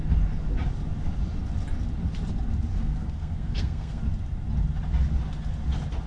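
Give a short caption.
Electric commuter train running at reduced speed for strong wind, heard from inside its cab: a steady low rumble from the wheels and motors, with a few sharp clicks scattered through.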